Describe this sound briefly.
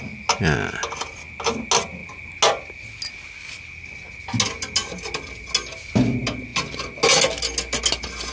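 A small metal tool scraping and picking at a cooled aluminium weld on a refrigerator evaporator plate in short, irregular strokes, done to check that the weld bead is smooth and free of ridges that would leak. A steady high insect chirring runs underneath.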